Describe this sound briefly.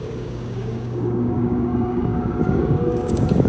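Automatic car wash machinery running, heard from inside the car.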